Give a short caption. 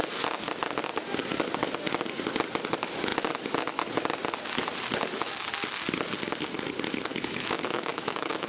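A long run of firecrackers going off, many rapid irregular cracks in a continuous crackle, over the murmur of a crowd's voices.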